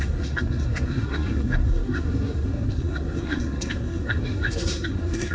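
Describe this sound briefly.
Acrylic paint being stirred in a plastic cup after a little water is added to thin it.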